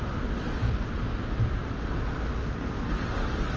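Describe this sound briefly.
Steady low outdoor rumble of wind buffeting the microphone, with irregular low thumps, over the hum of road traffic.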